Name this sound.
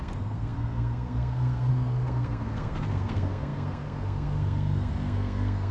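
train horn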